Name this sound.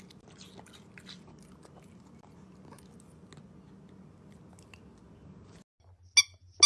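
squeaky toy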